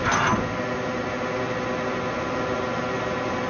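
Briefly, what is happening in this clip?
Haas SL-10 CNC lathe running.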